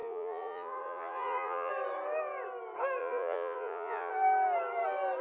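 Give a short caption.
A pack of wolves howling in chorus.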